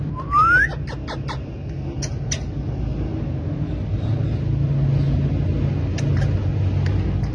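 Indian ringneck parakeet calling: a rising whistle about half a second in, the loudest sound here, then a few short sharp chirps over the next two seconds and fainter ones near the end, over a low steady hum.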